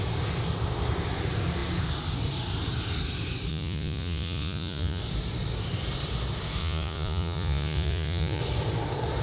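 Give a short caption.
Gulfstream IV business jet's twin turbofan engines running at taxi power: a steady roar with a high-pitched whine.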